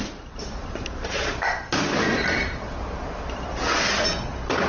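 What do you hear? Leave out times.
Hard metal clunks and clinks as the transmission's oil pump housing, plate and gears are lifted out and set down on a steel workbench.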